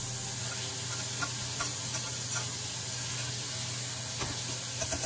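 Fish chunks sizzling in oil in a stainless steel frying pan while a slotted metal spatula turns them, with light scrapes and clinks of the spatula against the pan, the loudest few about four and a half seconds in, over a steady low hum.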